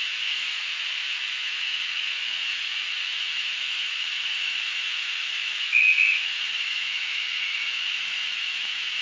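Narrow-gauge steam locomotive hissing steadily as it stands ready to leave. About two-thirds of the way through comes one short, high toot of its whistle, the loudest sound, with a faint trailing tone after it.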